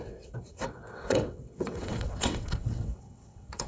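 Sharp plastic clicks and taps from the mass air flow sensor and its housing being fitted back together and set into the intake: three clicks about a second apart, the last a quick double, with faint handling noise between.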